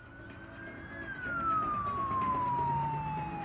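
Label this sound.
siren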